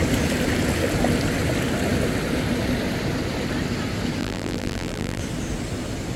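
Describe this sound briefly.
Water flowing through a concrete channel and pool: a steady rushing that gradually fades.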